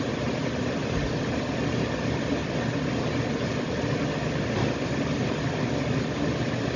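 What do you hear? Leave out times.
Automatic disposable mask production machine running steadily: a continuous mechanical hum with a low drone, with a couple of faint clicks.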